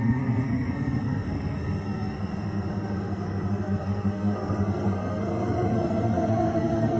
Sound effects > Other
Spooky Ambience
Here's an eerie sounding recording of me making a dry inhaling sound into my Blue Yeti. I then paulstretched it and layered it for extra spookiness!
spooky, ambience